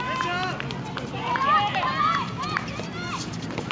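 Handball game in play: players' voices calling and shouting over one another, running footsteps on the court, and a few sharp knocks.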